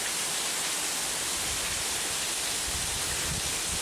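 Heavy tropical-storm rain pouring down in a steady hiss, with a brief low rumble near the end.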